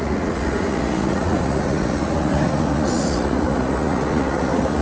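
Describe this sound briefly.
Steady airliner cabin drone heard from inside the lavatory.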